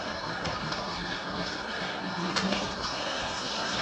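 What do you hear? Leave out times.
Kitchen faucet running steadily into a stainless steel sink during handwashing.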